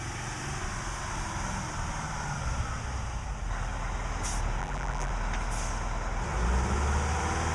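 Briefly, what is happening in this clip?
Oshkosh M1070 HET tractor's Detroit Diesel two-stroke V8 running heavily as the truck drives, its pitch rising and falling as it pulls.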